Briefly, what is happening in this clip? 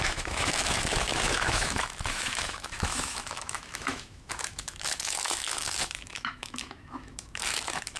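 Plastic packaging crinkling and rustling in uneven bursts as bubble-wrap mailers and plastic wrapping are unwrapped by hand, with short pauses between handfuls.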